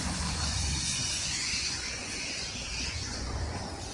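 Rustling and rubbing of a nylon winter coat against the camera's microphone, over a steady low rumble.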